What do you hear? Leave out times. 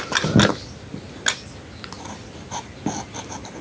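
Light handling sounds of a sandal and a plastic glue bottle as glue is squeezed onto the shoe.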